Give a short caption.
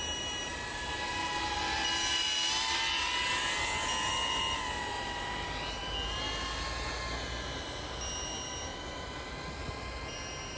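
Small FPV quadcopter's brushless motors (DYS 1306 4000KV) spinning three-blade 3-inch props.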